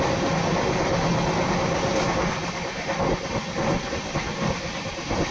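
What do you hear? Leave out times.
Express passenger train coach running at speed, its wheels rattling and knocking over the rails, heard through the open coach door.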